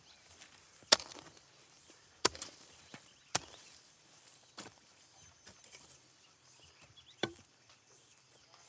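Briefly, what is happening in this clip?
A hoe blade striking and scraping dry, stony field soil at a slow, even working pace.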